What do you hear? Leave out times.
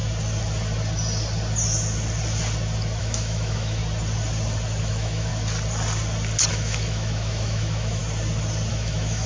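A steady low engine-like hum, with a bird giving short high chirps over and over.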